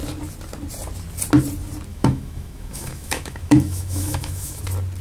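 Hands handling a small plastic-wrapped cardboard box: light knocks and rustling as it is turned over and set against the table, with four short knocks standing out.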